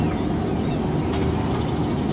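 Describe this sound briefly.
Steady low outdoor rumble with a few short bird chirps.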